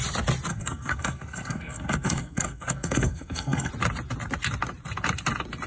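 Irregular small clicks and taps of a bolt being unscrewed by hand from a car door's plastic trim, a few sharper clicks standing out, over a low rumble.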